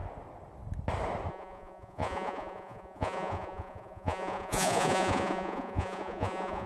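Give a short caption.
AR-15 semi-automatic rifle fired shot by shot, one crack per trigger pull, each with a trailing echo.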